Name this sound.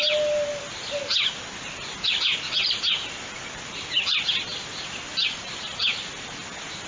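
bird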